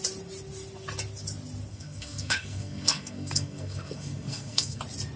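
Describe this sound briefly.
Hands working eels in ash inside a stainless steel bowl: irregular sharp clicks and taps against the metal, with soft scraping, over a faint low steady hum.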